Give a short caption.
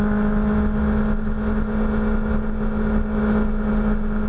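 Sport motorcycle's engine running at a steady cruise, picked up from a camera mounted on the bike, over a low rush of wind and road noise.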